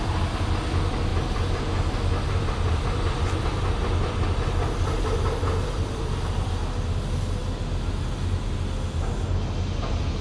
Yerevan, Arménie - Construction works
Erevan is a growing city. We are here on the center of a very big construction works. It's not especially an ASMR sound. During all day it sounds like that.